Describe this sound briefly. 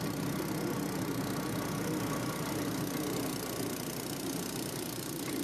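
Small engine of a motorized rail cart running at a steady pitch as it rolls along the track at a slow, leisurely pace.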